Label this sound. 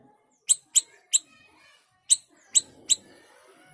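songbird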